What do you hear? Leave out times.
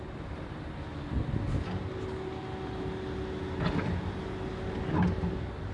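Concrete pump running with its engine droning steadily.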